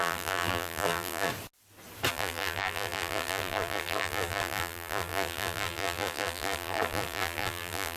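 Chef's knife dicing kohlrabi on a plastic cutting board. There are a few separate chops, a short break about one and a half seconds in, then a fast, even run of knife taps at about five a second.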